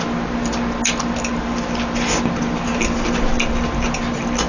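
Close-miked chewing of a mouthful of burger: soft wet squelches and small irregular mouth clicks, with one sharper click about a second in.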